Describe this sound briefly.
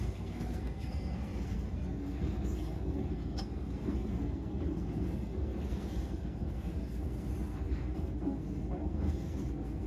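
MTR Island Line M-Train (A258/A273) running, heard from inside the car: a steady low rumble with a constant hum of two tones.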